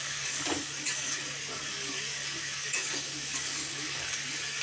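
Okra frying in a metal kadhai with a faint steady sizzle, while a metal spatula stirring it clinks and scrapes against the pan several times.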